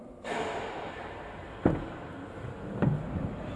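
Rustling handling noise with two sharp clicks, one about one and a half seconds in and one about two and a half seconds in, as a car door is unlatched and opened.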